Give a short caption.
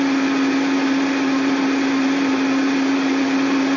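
Vitamix blender motor running at a steady high speed, blending a thick ice-cream shake, with a strong steady hum.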